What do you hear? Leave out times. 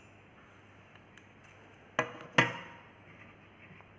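Sharp knocks and clinks of a tea cup and glass bangles being handled.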